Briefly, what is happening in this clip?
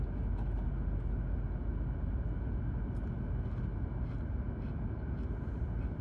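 Inside the cabin of an E2-series Shinkansen train slowing into a station: a steady low rumble of wheels and rushing air.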